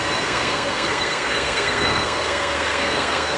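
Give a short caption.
Mondial Cyclo 2-in-1 stick vacuum cleaner switched on.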